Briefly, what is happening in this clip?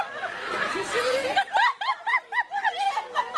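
People talking and laughing, the words not clear enough to make out, with snickering laughter mixed into the chatter.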